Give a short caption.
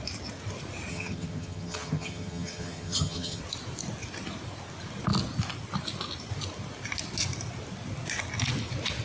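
Metal shell and plastic insert of a Neutrik XLR cable connector being handled and pushed together by hand.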